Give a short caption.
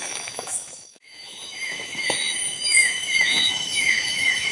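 Night forest insect chorus: steady high-pitched trilling and buzzing from insects.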